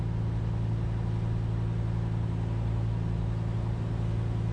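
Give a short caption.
A charter boat's engine running steadily, a constant droning hum. Its pitch and tone change suddenly a few times.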